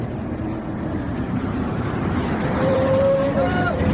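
A bus driving through floodwater close by, its engine and the wash of water getting louder as it draws level and passes. Near the end a short held call rises in pitch over it.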